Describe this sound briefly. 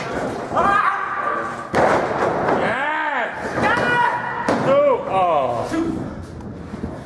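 Heavy thuds of wrestlers hitting the canvas of a wrestling ring, echoing in a large hall. Men's voices shout in between.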